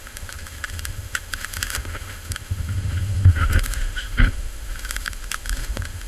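A Welsh corgi digging into a packed snow pillar: crunching, scratching snow, over a low steady rumble of wind on the microphone, with two sharp thumps about three and four seconds in.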